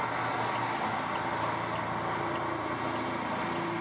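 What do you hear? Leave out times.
Recorded heavy freeway traffic, a dense steady roar of trucks and cars, played back over studio loudspeakers. Through it a LIFEPAK 15 CPR metronome beeps faintly at a regular pace.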